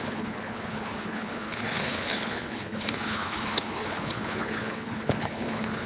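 Blue painter's tape being peeled up from around a wet thinset bed on a board, a soft tearing rasp in stretches, over a steady low hum.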